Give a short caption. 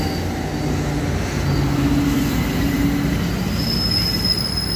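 Diesel-hauled commuter train arriving along a station platform.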